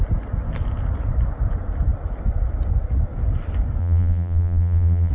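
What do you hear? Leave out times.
Wind rumbling on the microphone, with faint scattered clicks.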